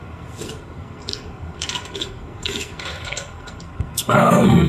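Sips and swallows of soda from a can, with small wet mouth clicks, followed about four seconds in by a loud, short voiced exhale after the drink.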